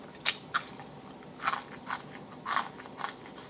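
Crispy battered crust of ayam geprek (Indonesian crushed fried chicken) crunching and crackling as it is torn apart by hand and bitten, in about half a dozen separate sharp crunches.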